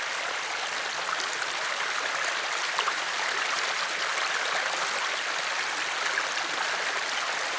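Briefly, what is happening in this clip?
Running water of a canyon stream flowing through its rock pools, a steady rush of water.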